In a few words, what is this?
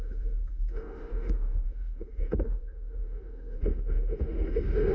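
underwater water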